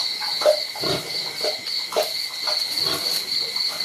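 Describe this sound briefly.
Crickets chirping steadily in a fast, even high-pitched trill, with scattered brief clicks and faint scuffling sounds from a puppy and kitten play-fighting on concrete.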